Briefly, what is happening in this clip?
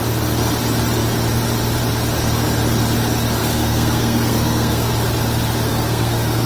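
Zlín 42 light aircraft's piston engine and propeller running at a steady, even pitch.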